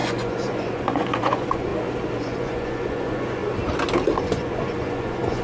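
A few light clicks and taps from handling a TV power-supply circuit board and its parts: a quick cluster of about four clicks about a second in and a few more about four seconds in, over a faint steady hum.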